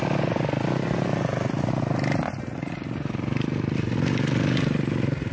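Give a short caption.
Motocross dirt bike engine running close by as the rider sets off, with a rapid firing pulse.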